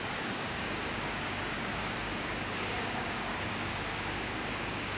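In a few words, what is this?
station ambience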